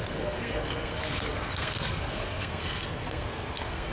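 A cat feeding in dry leaf litter: a few sharp crackles and crunches, clustered around two seconds in and again near three to four seconds, over a steady low outdoor rumble.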